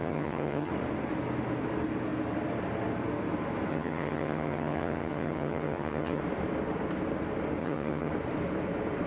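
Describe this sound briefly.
Cummins ISL inline-six diesel engine of a Gillig Phantom transit bus idling steadily, with a few faint clicks along the way.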